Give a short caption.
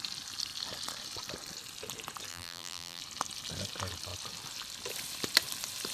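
Sliced onions and green chillies sizzling in hot oil in an iron kadai over a wood fire: a steady high hiss with scattered clicks and pops.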